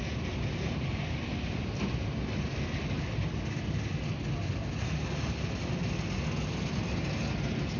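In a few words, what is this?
freight train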